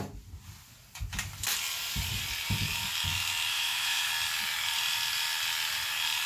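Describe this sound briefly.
A few sharp knocks.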